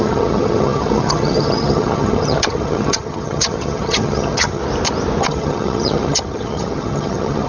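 Honeybees buzzing steadily around open hives and cut honeycomb, with a series of sharp clicks, about two a second, starting a couple of seconds in.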